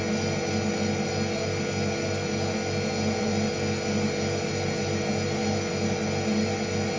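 A steady droning hum with a low throb pulsing about four times a second under several held tones.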